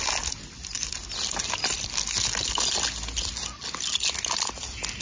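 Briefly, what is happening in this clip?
Cast net being handled on dry ground: irregular rustling and crinkling with small clicks as the mesh, its chain weights and the snail shells caught in it shift and scrape.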